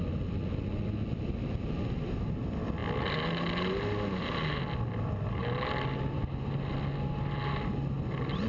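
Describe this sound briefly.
Radio-controlled DHC Beaver model plane's motor and propeller running in flight, heard from on board, its pitch dropping sharply and climbing back several times as the throttle changes. Steady wind rush over the microphone throughout.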